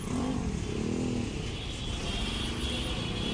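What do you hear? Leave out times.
Many motorcycle and scooter engines running together in a packed crowd, with engines revved up and down several times.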